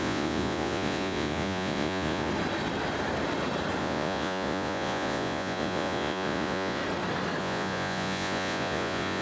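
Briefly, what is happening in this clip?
Freight cars of a mixed freight train rolling steadily past, steel wheels running on the rails with a constant loud rumble.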